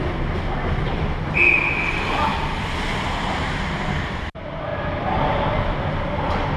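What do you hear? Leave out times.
Ice hockey game on an indoor rink: a steady din of skates on ice, players and distant voices.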